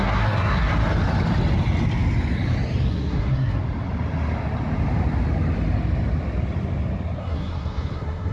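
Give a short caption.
Diesel trucks driving through a roundabout.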